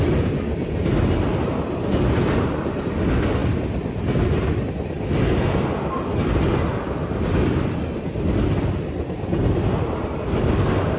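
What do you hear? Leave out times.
Freight train cars rolling past close by, steel wheels clattering over the rail joints in a steady, even rhythm over a continuous rumble.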